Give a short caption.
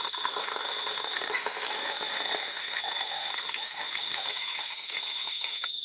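A steady high-pitched chorus of night crickets and other insects runs throughout.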